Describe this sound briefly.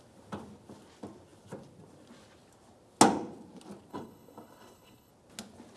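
Clinks, rattles and knocks of a metal fuel tank strap being worked up and fitted over its bolt against the truck's frame.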